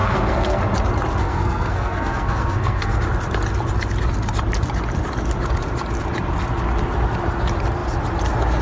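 A puppy licking and lapping from a small plastic cup: quick, irregular wet clicks and smacks of its tongue, over a low rumble of wind on the microphone.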